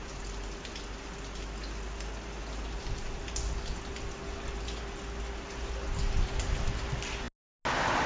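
Rain falling at a railway platform, an even hiss with scattered drops ticking, over a steady hum. About three-quarters of the way in the sound cuts out for a moment and a louder, even rushing noise takes over.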